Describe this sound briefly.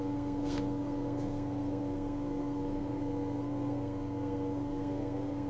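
Steady electrical hum with several fixed tones over a low hiss.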